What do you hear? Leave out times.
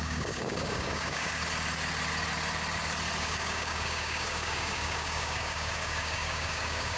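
A 2011 Kenworth T370's PACCAR PX-6 inline-six diesel idling steadily.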